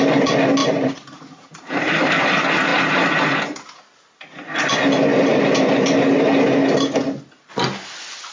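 Gear train and leadscrew of a 7x16 mini metal lathe running as the spindle is turned by hand with a wooden crank for thread cutting in steel. The sound comes in three spells of two to three seconds with short pauses between, each with a steady hum. A single sharp click follows about seven and a half seconds in.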